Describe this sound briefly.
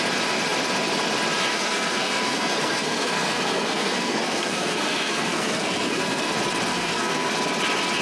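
UH-60 Black Hawk helicopter running on the ground with its main rotor turning: a steady, loud turbine and rotor roar with a constant high whine.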